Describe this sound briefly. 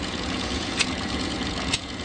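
Clicks and knocks of kindling and wood-wool firelighters being handled while lighting up a miniature steam traction engine, with one louder sharp knock well into the sound, over a steady mechanical hum.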